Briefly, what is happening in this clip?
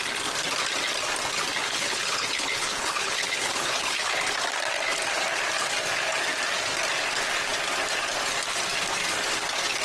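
Lego Great Ball Contraption modules running: many small plastic Lego balls clattering and rolling through motor-driven lifts, wheels and chutes, a dense continuous rattle of plastic clicks.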